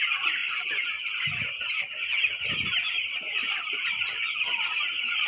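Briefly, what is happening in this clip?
A shed full of broiler chicks, about twelve days old, peeping all at once in a dense, continuous chorus of many overlapping high chirps.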